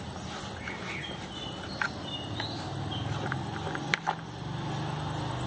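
Outdoor background of faint insect chirps and a steady high whine, broken by a few sharp clicks: one about two seconds in and two just after four seconds.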